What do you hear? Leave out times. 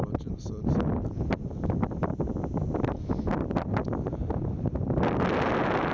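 Strong wind buffeting the camera microphone.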